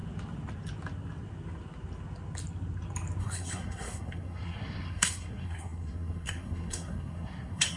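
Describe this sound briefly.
A person biting and chewing steamed squid, with many short mouth clicks scattered throughout, over a steady low hum.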